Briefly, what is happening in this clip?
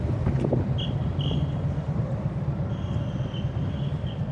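Street traffic dominated by a large bus running close by.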